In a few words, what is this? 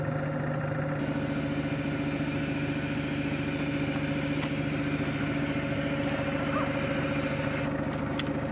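drone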